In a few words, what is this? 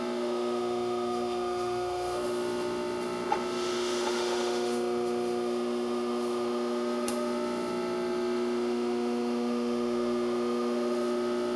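milling machine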